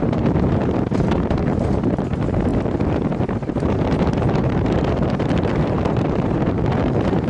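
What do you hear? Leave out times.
Wind rumbling on the camera's microphone, with the chatter of a crowd of people behind it.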